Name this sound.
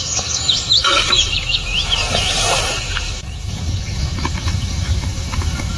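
camping stove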